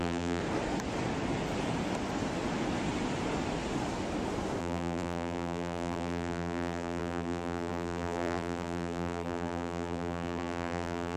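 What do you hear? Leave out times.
Tsunami floodwater rushing and churning through a harbour, a loud, steady wash of water noise.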